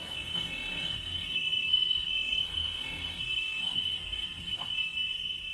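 Club Car electric golf cart's reverse warning buzzer sounding with a steady, high-pitched tone, the sign that the speed controller is being discharged with the forward/reverse handle in reverse.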